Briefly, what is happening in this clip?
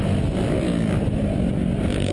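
A 2012 Kawasaki KX250F's single-cylinder four-stroke engine revving hard, its pitch climbing and dropping again and again as the rider shifts and rolls off around a motocross track, heard from a helmet-mounted camera.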